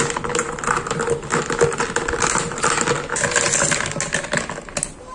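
A metal spoon stirring a glass of juice with ice, clinking quickly and irregularly against the glass and the ice cubes, with a faint ringing from the glass. The clinking stops about half a second before the end.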